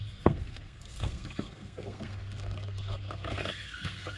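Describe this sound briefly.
Small fishing boat noises.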